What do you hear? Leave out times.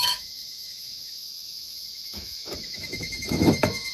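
Handling noise as a titanium hexagon wood stove is fitted around a can of solid fuel.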